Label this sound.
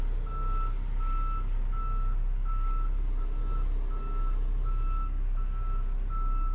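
backup alarm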